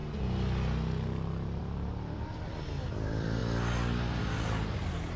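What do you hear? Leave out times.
Engines of road traffic running close by.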